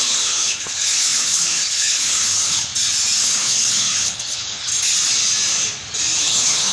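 A power tool running with a loud, steady, high-pitched whirring hiss that drops away briefly several times.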